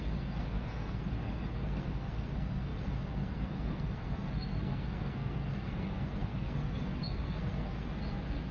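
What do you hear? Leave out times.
Steady low hum and rushing noise on the open deck of a large car ferry under way: the ship's machinery running, with wind and water going by, at an even level throughout.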